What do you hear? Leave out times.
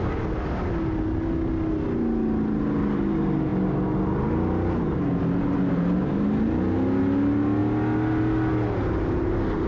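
A Stadium Super Truck's engine under racing load.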